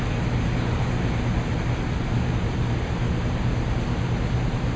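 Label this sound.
background hum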